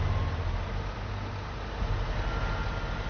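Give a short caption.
Heavy truck engine running steadily at low pitch, with a hiss over it.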